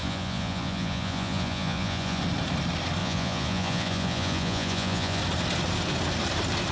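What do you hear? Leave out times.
Kubota DC-70 combine harvester's diesel engine and threshing gear running steadily as it cuts rice, with a steady low hum under a broad mechanical rush.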